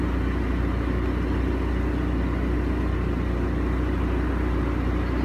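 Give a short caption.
Steady low rumble of a moving car's engine and tyres, heard from inside the cabin.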